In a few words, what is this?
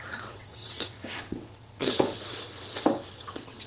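spoon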